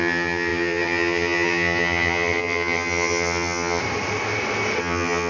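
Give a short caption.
Seibu 2000 series electric train pulling away from a station: its traction motors whine in several tones that rise steadily in pitch as it accelerates, over a growing rumble of wheels on rail.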